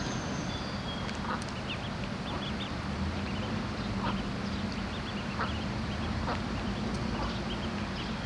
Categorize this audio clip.
Soundscapes > Urban